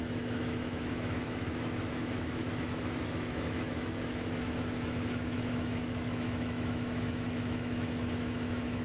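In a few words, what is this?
locomotive engine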